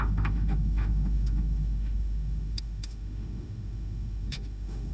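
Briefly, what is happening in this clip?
Hand ratchet wrench clicking while tightening the lower mount of a truck's rear shock absorber.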